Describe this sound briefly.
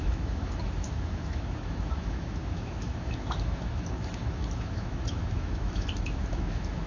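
Light winter rain: scattered raindrops dripping and ticking at irregular intervals, over a steady low rumble.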